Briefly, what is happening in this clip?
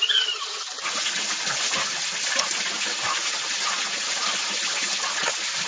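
A cleaver knocking a few times on a wooden chopping block as raw pork is cut.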